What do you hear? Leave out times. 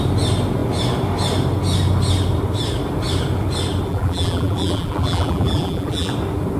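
Indian roller calling from its perch.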